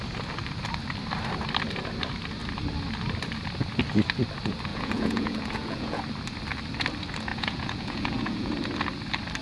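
Large bonfire burning with a steady rushing sound and frequent sharp crackles and pops.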